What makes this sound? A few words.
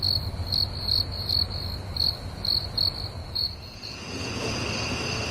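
cricket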